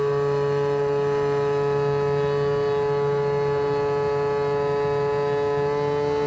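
Brushless electric motor (Turnigy Aerodrive SK3 35/36 1400kv) driving a three-blade 9x6 propeller on a SkyWalker FPV plane in flight, picked up close by the onboard camera as a loud, steady whine. Its pitch steps up slightly near the end.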